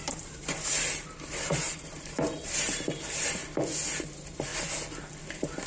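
A hand kneading shaggy flour-and-water dough in a plastic mixing bowl: soft rustling and pressing, with sharp knocks against the bowl roughly once a second.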